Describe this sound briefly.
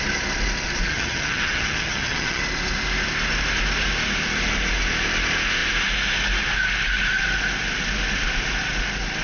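Go-kart engine running on track at speed, with rushing noise and heavy low buffeting over it.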